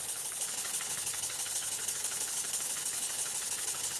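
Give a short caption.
Stuart Models model beam engine running fast, its exhaust giving an even rapid beat with strong hiss and a slight knock, which the builder puts down to play in the pins through the beam and badly fitted Watts parallel motion.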